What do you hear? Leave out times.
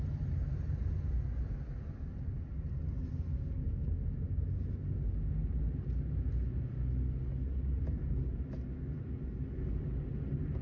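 Engine and road noise of a moving car: a steady low rumble, its engine note shifting a little as the car slows and speeds up.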